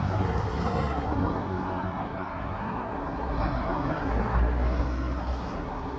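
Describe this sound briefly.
Street traffic: vehicle engines running and passing over a steady wash of road noise.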